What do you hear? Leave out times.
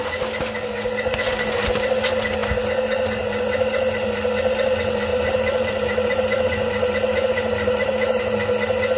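Bridgeport-type power feed motor running steadily as it drives the milling machine's knee on its Z-axis, a steady hum.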